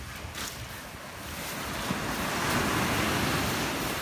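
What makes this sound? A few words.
surf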